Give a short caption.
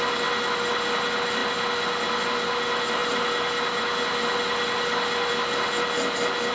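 Metal lathe running steadily, turning a steel bar under flood coolant, with a steady machine whine over a hiss of cutting noise.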